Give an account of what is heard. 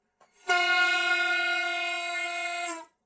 Sound effects > Objects / House appliances
HORNCele-Blue Snowball Microphone, CU Vuvuzuela, Blowing Nicholas Judy TDC
A vuvuzuela blowing.
blow, Blue-brand, Blue-Snowball, toot, vuvuzuela